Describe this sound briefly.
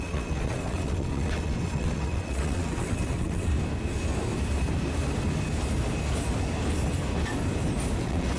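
Freight cars of a mixed freight train rolling past: a steady rumble and clatter of steel wheels on the rails.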